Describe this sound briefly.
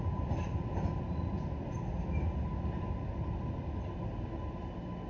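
MBTA Green Line light-rail train running, heard from inside the car.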